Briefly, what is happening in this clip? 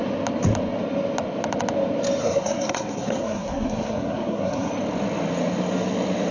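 Mallet 030+030 steam tank locomotive n° 403 hauling its train, heard from a distance as a steady rumble, with a low hum that comes and goes.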